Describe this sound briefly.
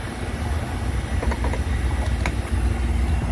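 Nissan D21 pickup's 2.0-litre four-cylinder engine idling steadily, heard from the cab, with a few light clicks of handling.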